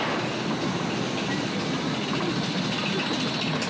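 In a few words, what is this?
roller coaster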